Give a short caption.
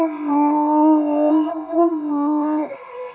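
Domestic cats caterwauling at each other through a glass door, the territorial yowling of a standoff. A long, wavering yowl slides up and down and tails off.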